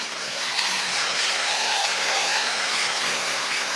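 Large audience applauding, a steady, even clapping from many hands.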